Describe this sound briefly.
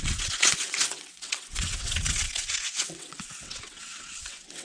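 Plastic wrapping and cardboard packaging crinkling and rustling as parts are pulled out of a shipping box, in bursts that come and go.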